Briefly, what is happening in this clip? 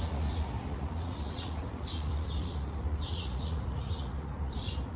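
Short, high chirps from small animals, repeated many times in irregular runs, over a low steady rumble.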